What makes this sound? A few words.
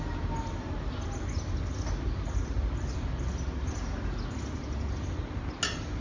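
ladle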